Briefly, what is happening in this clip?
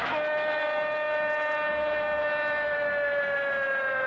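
A radio football commentator's prolonged goal cry.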